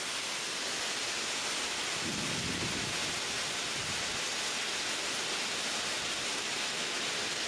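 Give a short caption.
Pressure-washer wand spraying a jet of water and detergent against a semi-trailer's rear doors.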